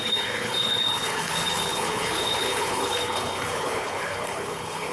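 Small electric motor and plastic gearbox of an RC toy car whirring steadily as its wheels spin, with a few sharp clicks from handling.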